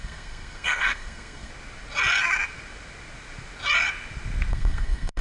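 Scarlet macaw giving three short, harsh squawks about a second and a half apart. Near the end a louder low rumble with a few clicks comes in and then cuts off suddenly.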